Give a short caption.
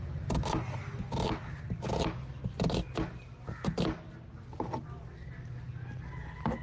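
A wide-bladed kitchen knife chopping an onion finely on a plastic cutting board.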